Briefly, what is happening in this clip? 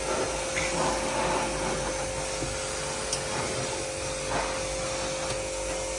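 A motor-driven machine running steadily with a constant whine, with a few light knocks and rubbing sounds over it.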